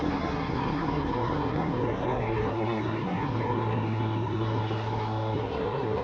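Komatsu PC200 long-reach excavator's diesel engine running steadily under working load as the long arm swings and lowers the bucket.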